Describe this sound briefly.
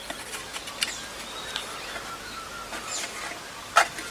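Light clicks and knocks of a metal mess tin being handled and greased.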